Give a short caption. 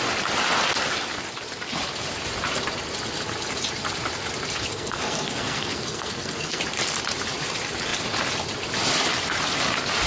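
Steady patter like light rain.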